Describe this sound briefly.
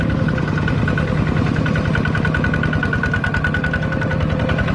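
Single-cylinder diesel engines of Kubota two-wheel walking tractors chugging steadily as they pull trailers across a field.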